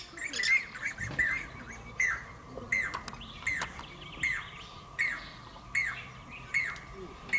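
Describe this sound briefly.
Birds calling.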